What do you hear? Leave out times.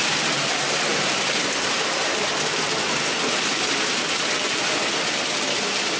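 N-scale model freight train running along the track: a dense, rain-like crackling hiss from the small wheels on the rails, with a faint motor hum.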